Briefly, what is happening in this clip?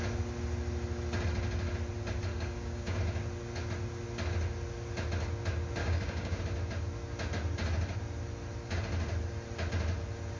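Heavy machine engine, most likely the lifting crane's, running steadily with a low hum and a steady whine, overlaid by irregular metal clanks and knocks.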